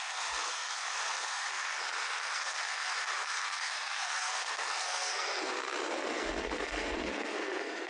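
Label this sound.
motorcycle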